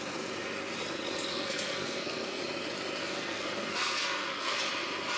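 Peanut butter grinding machine running loudly and steadily while grinding peanuts fed through its stainless steel hopper. About three and a half seconds in, a harsher, hissier grinding sound grows over the running noise.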